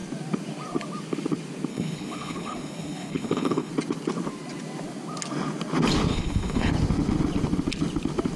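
A cast with a baitcasting rod and reel: a few small reel clicks, then about two-thirds of the way in a sudden whoosh as the rod swings, followed by the spool spinning as line pays out for about three seconds.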